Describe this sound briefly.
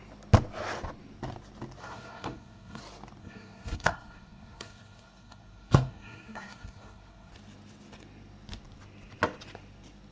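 A sealed trading-card box being handled and opened.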